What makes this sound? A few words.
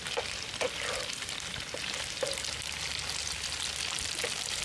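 frying food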